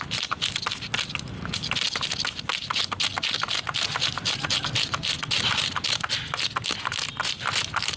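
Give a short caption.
A toothed metal fish scaler scraped rapidly back and forth over a large fish's skin.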